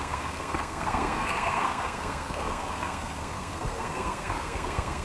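Water splashing and lapping steadily as a dog paddles through a lake.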